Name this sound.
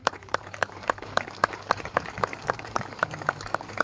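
crowd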